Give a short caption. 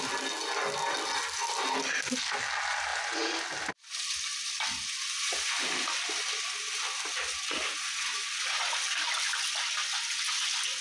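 Tap water running and rice being rinsed in a steel bowl, splashing and sloshing in uneven bursts.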